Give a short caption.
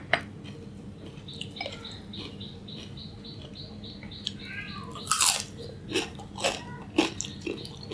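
Close-miked biting and crunchy chewing of raw vegetables, a carrot stick among them.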